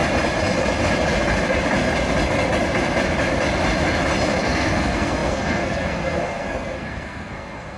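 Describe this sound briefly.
Freight train of tank wagons rolling over a short concrete railway bridge.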